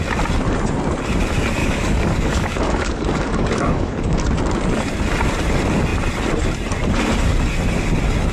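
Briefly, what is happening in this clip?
Wind buffeting the microphone and mountain bike tyres rolling fast over a dirt singletrack, with scattered knocks and rattles from the bike.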